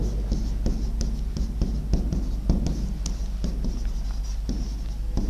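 A stylus writing by hand on an interactive touchscreen whiteboard: a run of short, irregular taps and strokes.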